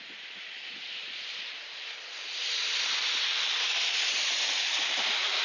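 A passing vehicle's tyres hissing on the wet, slushy road: the noise swells from about two and a half seconds in and fades near the end.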